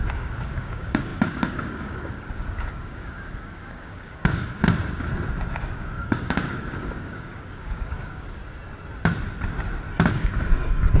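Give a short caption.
Aerial fireworks shells bursting overhead.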